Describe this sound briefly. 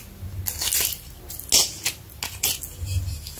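Glossy slime handled in a glass dish: pieces pressed down, pulled and stretched, making sticky crackling and squelching sounds in short irregular bursts with quiet gaps between.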